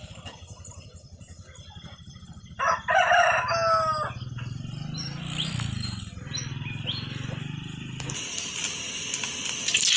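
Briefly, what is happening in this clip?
Small motorcycle engine running with a pulsing rumble as it rides off and fades away.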